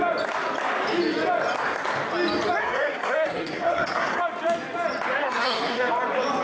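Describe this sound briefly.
Basketball game in a school gym: a ball dribbling and bouncing on the hardwood floor amid players' and spectators' voices, echoing in the hall.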